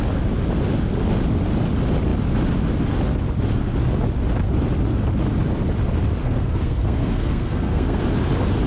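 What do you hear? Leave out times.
Steady wind noise on the microphone of a moving car, with a low road rumble and no distinct events.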